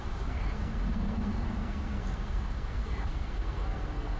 Stallschreiberstraße, Berlin Kreuzberg - building block, inner yard ambience
Stallschreiberstraße, Berlin Kreuzberg, yard between houses, some youngsters hanging around at the playground, cold autumn Sunday afternoon, 2nd pandemic lockdown in town
(Sony PCM D50, DPA4060)